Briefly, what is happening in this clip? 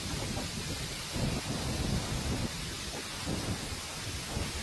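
Rushing floodwater from a river and waterfall in spate: a loud, steady rush with irregular deep rumbles.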